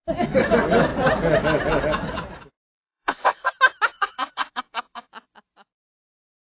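People laughing: a stretch of mixed laughing voices, then a single laugh in a quick run of short 'ha' pulses, about five a second, that grow fainter until they die away.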